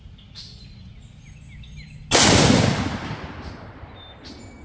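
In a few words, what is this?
rifle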